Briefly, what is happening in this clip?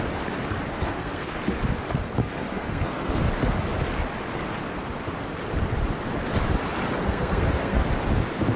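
Whitewater rapids rushing and churning around a kayak running a rapid.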